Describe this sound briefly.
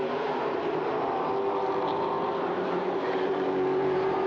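Several late model stock cars' V8 engines running together at race speed: a steady, loud drone of overlapping engine notes that waver slightly as the pack goes around the track.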